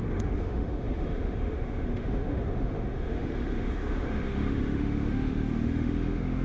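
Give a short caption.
BMW R1250 GS boxer-twin motorcycle running steadily while being ridden, its engine note under a dense, steady rushing noise.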